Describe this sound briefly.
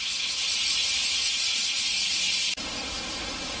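A dense, pulsing chorus of cicadas.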